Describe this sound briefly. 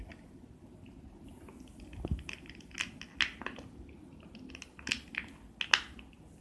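Clear plastic packaging crinkling and small plastic toy pieces clicking as they are handled and unwrapped.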